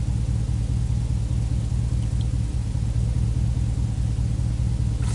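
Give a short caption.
Ram 1500 Rebel's Hemi V8 idling steadily, a low even hum heard inside the cab.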